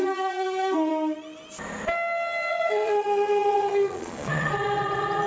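Train horns sounded by passing trains, in three edited-together clips. First a passenger unit's two-tone horn alternating high and low notes; after a cut about two seconds in, another two-note horn. From about four and a half seconds, a Freightliner diesel locomotive's horn holds its notes over the engine's low drone.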